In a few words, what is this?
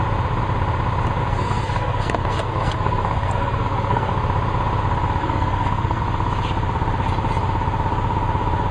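motor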